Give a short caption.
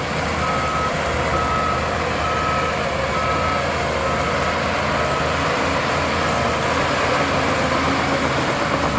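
Diesel engine of a Shantui crawler bulldozer running steadily under load while pushing soil.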